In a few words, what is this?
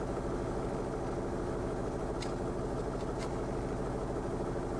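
engine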